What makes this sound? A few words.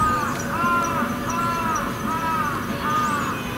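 bird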